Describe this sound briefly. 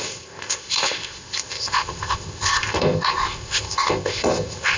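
Hand-work on the engine's timing-belt tensioner: light metallic clicks, taps and short scrapes of tools and parts being handled.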